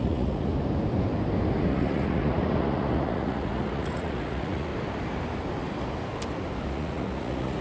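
Sea surf breaking and washing over the rocks of a breakwater, a steady rushing wash, with wind buffeting the microphone. Two faint ticks, about four and six seconds in.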